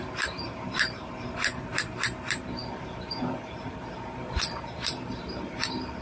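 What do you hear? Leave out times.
S Pen stylus tip tapping and clicking on the glass screen of a Samsung Galaxy Note 9 while writing by hand: about twenty sharp, irregular clicks.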